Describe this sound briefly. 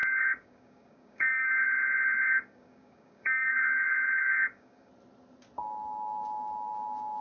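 Emergency Alert System tornado-warning tones.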